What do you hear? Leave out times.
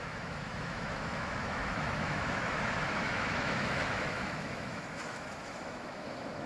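Sea waves breaking and washing up a shingle beach.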